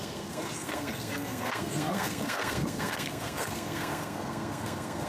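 Footsteps through grass and dry leaf litter, irregular, with a few louder steps about one and two seconds in.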